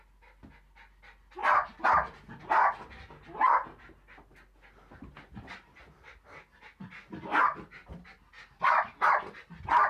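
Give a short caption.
Small Jack Russell terrier play-barking at a balloon: three bouts of four or five quick, sharp yaps, with quieter panting in between.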